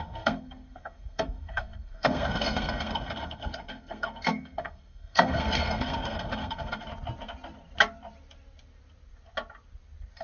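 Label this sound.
machine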